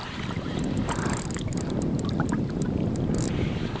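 Wind rumbling on the microphone over water sloshing, with scattered faint clicks from the fishing reel as a hooked sea bass is wound in.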